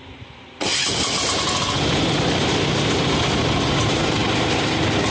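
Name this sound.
diesel engine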